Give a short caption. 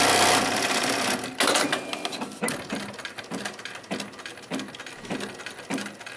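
S-CT250 automatic curtain pinch-pleating machine running a cycle to fold and sew a triple pinch pleat. Mechanical clacks start it off.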